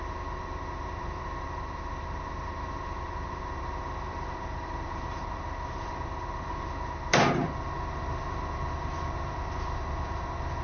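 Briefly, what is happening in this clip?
Centrifugal casting machine for soft plastic lures running, with a steady hum and an even whine.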